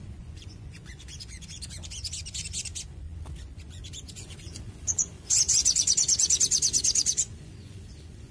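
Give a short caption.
Male olive-backed sunbird singing.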